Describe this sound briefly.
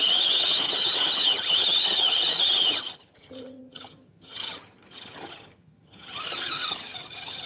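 Electric drive motor and gearbox of an RC scale crawler whining under load as it climbs a dirt bank, the pitch wavering with the throttle.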